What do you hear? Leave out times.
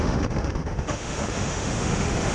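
Freefall wind rushing and buffeting over the skydiver's camera microphone, a steady loud roar of noise.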